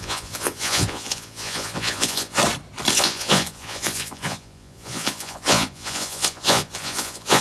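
Soft clay slime squished, kneaded and stretched apart by hand, making sticky clicks and pops at an irregular pace, with a short lull about halfway through.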